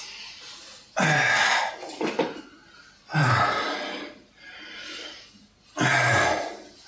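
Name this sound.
breathing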